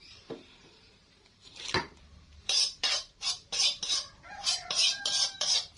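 A metal utensil stirring a pot of pumpkin vegetable stew, scraping and clanking against the pot: a single knock about two seconds in, then quick strokes about four to five a second.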